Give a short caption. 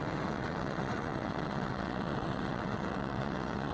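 Hand-held gas torch burning with a steady rushing noise as it heats a nickel-copper fuel line joint for soldering.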